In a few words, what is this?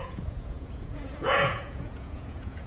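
dog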